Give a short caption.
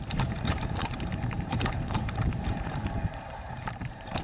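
Mountain bike rolling fast down a dirt forest trail: tyres on dirt and leaves, a steady buzz, and the bike rattling, with many sharp knocks over bumps and roots.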